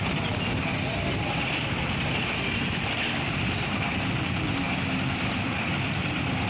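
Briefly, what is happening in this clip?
Steady motor-vehicle and road traffic noise.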